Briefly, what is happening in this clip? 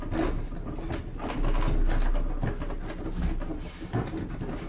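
Hands working the unscrewed metal outer case of a Sony mini hi-fi system loose, with rubbing, scraping and knocking as it is jiggled free of its tabs.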